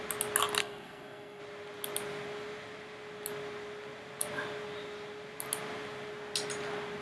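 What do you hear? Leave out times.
Computer mouse and keyboard clicks.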